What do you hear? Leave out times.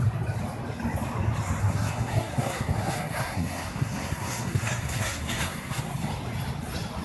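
Double-stack intermodal freight cars rolling past: a steady rumble of steel wheels on rail.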